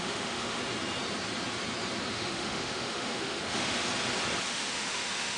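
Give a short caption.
Small waterfall rushing steadily over rocks.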